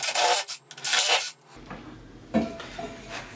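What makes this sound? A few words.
cordless drill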